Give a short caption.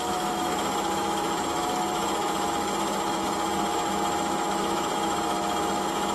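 Steady mechanical whirr and hum of a film projector running, with a faint low pulsing and a high thin tone above it.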